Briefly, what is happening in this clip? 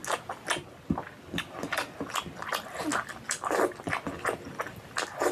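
Close-miked wet chewing and lip-smacking of a person eating saucy curry with her fingers, with many quick sharp smacks and clicks.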